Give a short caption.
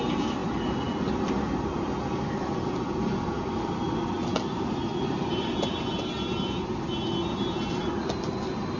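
Steady low rumble of a busy street-food stall, with a metal ladle clinking against a steel pan a few times.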